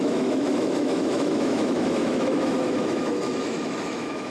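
Electric train pulling out of a station platform, a steady rumble of wheels on rails. It fades about three and a half seconds in as the last car moves away.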